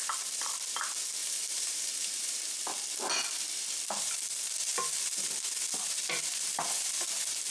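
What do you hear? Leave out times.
Chopped onion and garlic frying in vegetable oil in a frying pan: a steady sizzle with scattered clicks and knocks against the pan as the food is stirred and added.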